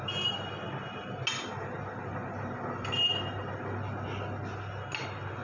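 Pipe roll-bending machine curling 1-inch stainless steel pipe into a ring, running with a steady low hum. A few sharp metallic clinks and short high squeals come as the pipe passes through the rollers and the coiled turns rub together.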